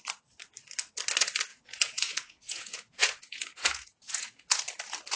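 Clear plastic bag crinkling and rustling in a quick run of short bursts as a damp sheet of paper is slid into it and the bag is pressed flat by hand.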